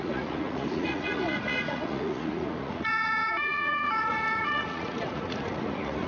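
Two-tone emergency-vehicle siren alternating between a low and a high pitch about every half second: faint about a second in, then loud from about halfway through for nearly two seconds, cutting off abruptly.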